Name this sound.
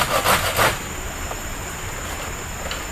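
wood scraping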